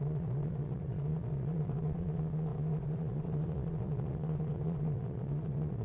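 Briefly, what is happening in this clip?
Loud, steady low rumble of an electric commuter train running, with no break or change.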